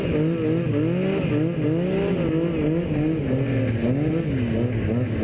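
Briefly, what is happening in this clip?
Snowmobile engine running hard in deep powder snow.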